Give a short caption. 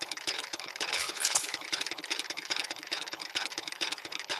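1 1/2 HP Worthington hit-and-miss engine running unloaded.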